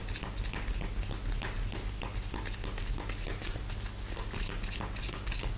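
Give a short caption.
A deck of oracle cards being shuffled by hand.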